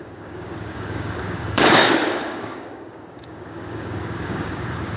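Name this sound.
revolver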